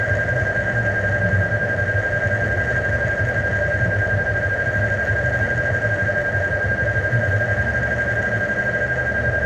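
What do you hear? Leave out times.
A steady, unbroken high-pitched tone with a weaker lower tone and a low wavering hum beneath, at an even level throughout.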